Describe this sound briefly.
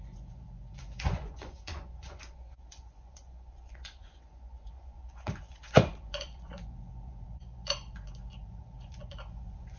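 Scattered clinks and knocks of a knife, plate and hummus dish being handled while toast is topped.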